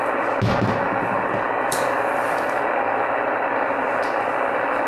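Shortwave receiver tuned to 27.385 MHz, CB channel 38 lower sideband, giving a steady static hiss between transmissions. A sharp knock about half a second in, followed by a smaller one, is the loudest sound, with a faint click near two seconds.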